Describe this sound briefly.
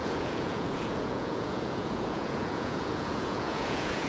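Ocean surf breaking and washing up over the sand in a steady rush.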